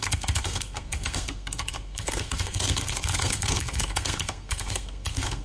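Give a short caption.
Typing on mechanical keyboards with clicky blue switches. It starts on an Ant Esports MK1200 Mini with YH blue switches, which has more bass.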